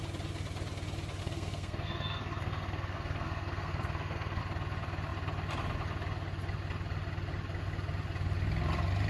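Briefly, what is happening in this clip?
Heavy diesel truck engine idling.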